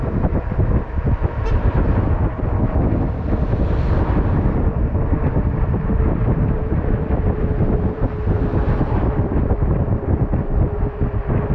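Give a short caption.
Wind buffeting the microphone of a bicycle-mounted camera while riding at speed on an asphalt road. Under it runs a steady whine that slowly drops in pitch.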